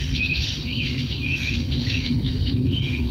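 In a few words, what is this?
bird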